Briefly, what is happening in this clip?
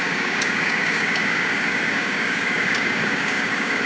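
McConnel tractor-PTO saw bench and foot-operated hydraulic log splitter running steadily, with scattered knocks and cracks of logs being cut and split.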